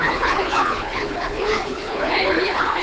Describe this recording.
Schaerbeek, Rue de lAgriculture, Groupe scolaire Georges Primo. Children and parents, bring the noise!